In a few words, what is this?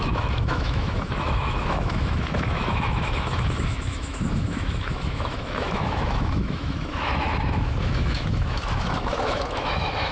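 wind noise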